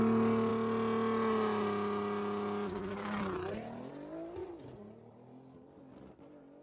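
Nissan GT-R drag car's twin-turbo V6 revved up sharply and held at a steady high launch rpm for about three seconds. It then launches, and the sound fades as the car runs away down the strip. The crew felt a slight stumble at the launch and at the top end, on freshly changed fuel and a tune still being set up.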